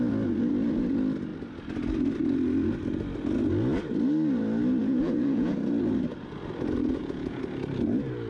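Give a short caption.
Enduro dirt bike engine revving up and down continuously as the throttle is worked over trail terrain.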